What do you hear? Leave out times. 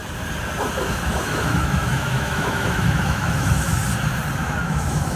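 Electric train running past close by.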